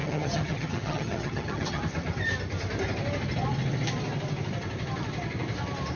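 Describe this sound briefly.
Indistinct background chatter of voices over a steady low rumble, with a few brief knocks.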